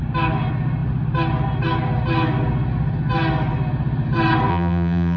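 Diesel locomotive air horn played in a string of about eight short blasts, each a chord of several notes, over the steady low rumble of the locomotive's engine as the train approaches.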